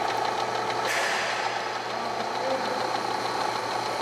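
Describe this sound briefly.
Drill press running steadily, its twist bit boring into a steel part.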